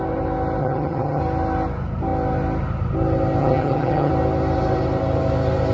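CSX freight locomotive's multi-chime air horn sounding for a grade crossing: a long blast that ends about one and a half seconds in, a short blast, then a long blast held almost to the end. Beneath it, the low rumble of the approaching train grows louder.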